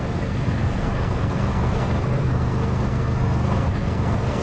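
Car driving at highway speed: a steady low engine drone over road and wind noise, heard from inside a moving car.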